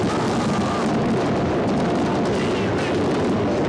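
Large fireworks display: aerial shells bursting in a continuous run of bangs and crackling, loud and unbroken, with a few thin whistling tones over it.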